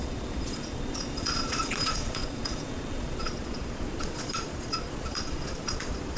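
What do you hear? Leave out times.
A small dog's claws clicking and scratching in irregular bursts as it digs at and drags a fleece pet bed across hardwood and a rug, nesting before lying down, over a steady low hum.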